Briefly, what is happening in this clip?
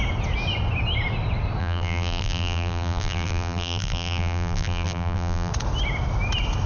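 Outdoor ambience of birds chirping over a low steady rumble.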